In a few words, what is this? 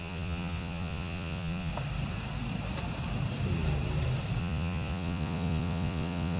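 insects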